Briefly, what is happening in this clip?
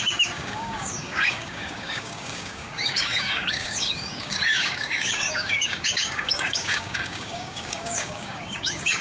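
Wattled starling calling.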